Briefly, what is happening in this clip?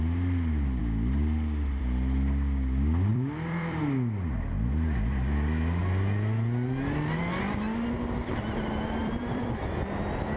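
Rally car at speed on a gravel stage, heard from a camera on its roof.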